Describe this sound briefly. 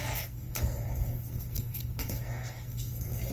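Pokémon trading cards being flipped through and set down one at a time on a bedspread: faint, scattered clicks and soft slides of card against card, over a low steady hum.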